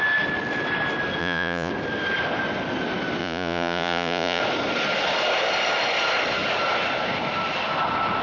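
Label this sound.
jet airliner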